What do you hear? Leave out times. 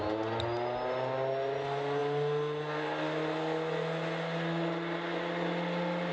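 Starter cranking the Stinson L-1's Lycoming R-680 radial engine.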